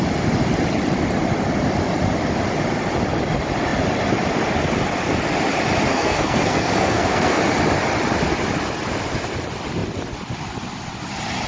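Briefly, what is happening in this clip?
Ocean waves breaking on a sandy beach and washing up the shore.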